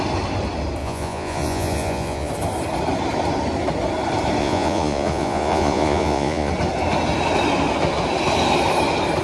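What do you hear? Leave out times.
Passenger train coaches rolling past at close range, a steady rumble of steel wheels on the rails.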